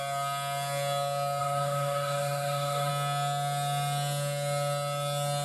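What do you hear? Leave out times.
Federal Signal Thunderbolt 1000T siren sounding its steady Alert signal: a sustained two-tone wail from the rotating horn at full pitch, with a steady low hum underneath.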